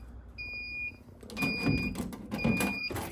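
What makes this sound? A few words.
fire alarm panel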